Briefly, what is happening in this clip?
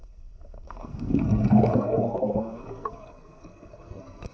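Underwater sound of scuba diving: regulator breathing and bubbling of exhaled air.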